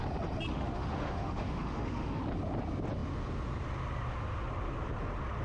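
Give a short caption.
Royal Enfield Interceptor 650's parallel-twin engine running at road speed through its twin exhausts, with wind over the microphone.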